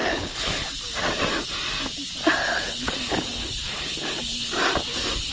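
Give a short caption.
Running shoes landing and scuffing on bare rock slab in quick, irregular steps during a fast downhill run, with the runner's hard breathing.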